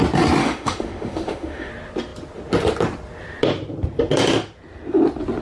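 Cardboard laptop box being handled and shifted on a table: a few short scrapes and rustles of cardboard, with a sharp tap a little past the middle.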